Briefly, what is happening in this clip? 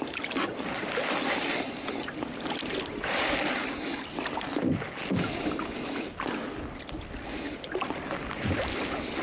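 Kayak paddling: the double-bladed paddle dipping and pulling through lake water in repeated strokes, with splashes and drips. There are a few sharp knocks.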